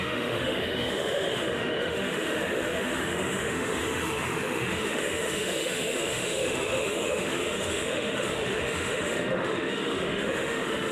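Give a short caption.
Twin turboprop engines of a Grumman Turbine Goose amphibian running steadily after start-up, propellers turning, a loud even drone with a high turbine whine above it.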